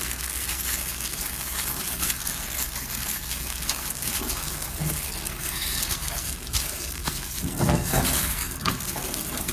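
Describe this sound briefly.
Food being laid out by hand on a metal tray: soft rustling of a thin plastic food glove and small knocks of food pieces on the tray, over a steady hiss.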